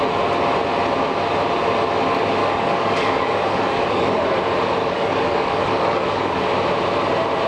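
Monarch 36NN extra-heavy-duty engine lathe running under power, its 25 HP main motor and headstock drive giving a loud, steady hum with several layered whining tones.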